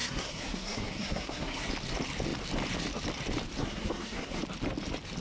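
Hurried footsteps, an irregular run of low thuds every few tenths of a second, over steady rustling of clothing and gear as a person moves quickly on foot.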